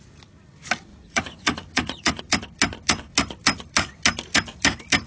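A steady series of sharp, evenly spaced clicks, about three or four a second, starting about half a second in, as a plastic bottle cap is fastened onto a wooden plank to make a chicken feeder.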